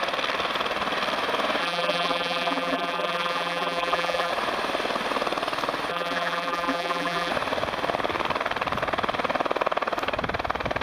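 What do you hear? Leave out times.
Light turbine helicopter running on the ground with its rotor turning: a steady turbine whine under a rapid rotor chop.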